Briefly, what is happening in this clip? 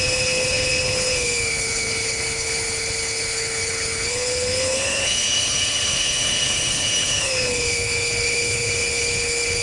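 Whine of a GWS 64 mm electric ducted fan driven by a Cyclone Power CP400 brushless motor, running in flight.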